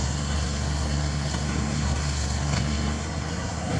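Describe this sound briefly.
A Caterpillar excavator's diesel engine runs steadily while it digs. Its low hum dips briefly a few times, and a few faint clicks come through.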